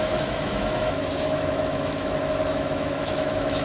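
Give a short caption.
A steady droning hum of several held tones.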